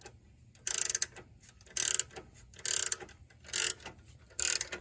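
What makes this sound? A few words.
ratcheting wrench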